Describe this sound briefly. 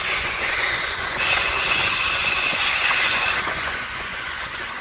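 Wind rushing over the microphone, with rolling noise from a moving bicycle.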